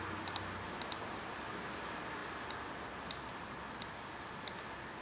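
Computer mouse button clicking, about nine sharp clicks spread out, including two quick pairs about half a second in, as points of a vector shape are placed on screen.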